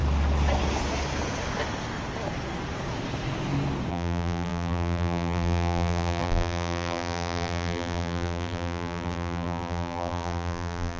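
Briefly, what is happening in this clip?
Urban road traffic noise.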